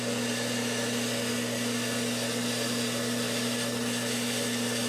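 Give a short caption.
Grizzly variable-speed wood lathe turning at around 540 rpm with a steady motor hum, while a hand-held turning tool scrapes and shaves a rigid foam blank with a continuous hiss.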